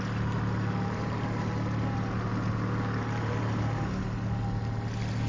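Small fishing boat's motor running steadily at trolling speed, an even hum with a constant pitch.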